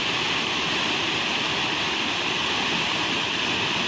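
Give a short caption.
Amiakhum Waterfall cascading over stepped rock ledges into a churning pool: a steady, even rush of falling water that does not change.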